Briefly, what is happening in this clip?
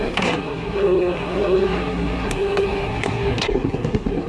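Flatbed tow truck running.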